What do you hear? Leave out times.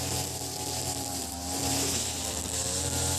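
Ogawa BG330 33cc two-stroke brush cutter running at working speed, its 2.4 mm square nylon line whirring as it cuts grass. The engine note wavers slightly up and down as the head is swung.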